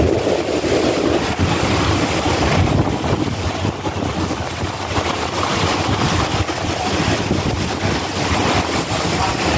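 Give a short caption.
Wind buffeting the microphone on the open deck of a sightseeing boat under way, over a steady rush of water and the low drone of the boat's engine.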